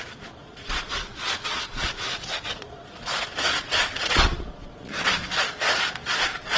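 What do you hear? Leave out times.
A scrub pad with dish gel rubbing hard over the mesh of a soot-blackened steel tea strainer.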